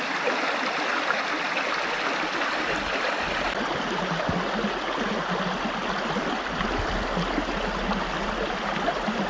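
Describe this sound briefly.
A small brook running and babbling steadily.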